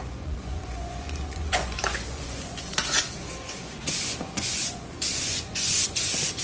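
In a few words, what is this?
spray bottle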